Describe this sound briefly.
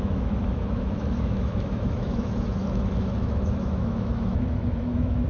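Heavy road traffic, lorries driving across a bridge.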